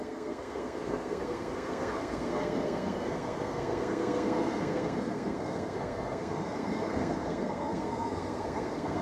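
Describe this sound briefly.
Southeastern electric multiple-unit trains running on the tracks by the platform.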